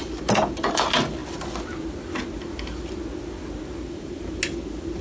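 A vinyl record being handled on a Victrola turntable: clicks and knocks as the disc is lifted off and set back on the platter, loudest in a cluster between a half and one and a half seconds in. A single sharp click comes about four and a half seconds in, and a steady low hum runs underneath.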